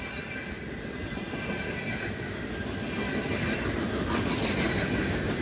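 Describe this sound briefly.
Freight train cars rolling past close by: a steady rumble and clatter of steel wheels on the rails, rising and falling slightly as the cars go by.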